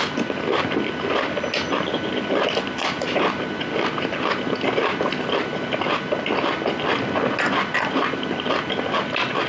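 Close-up chewing and crunching of crisp raw cucumber, a dense irregular run of crunches and mouth clicks, several a second.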